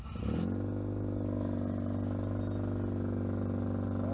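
Mazda FD RX-7's twin-turbo 13B rotary engine starting: it cranks, catches about half a second in with a quick rise in pitch, then settles into a steady idle.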